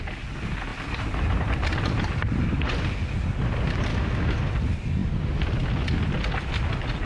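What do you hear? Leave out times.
Wind buffeting the microphone of a mountain bike riding fast downhill, with the bike's chain and frame rattling and clacking in many sharp clicks over rough ground.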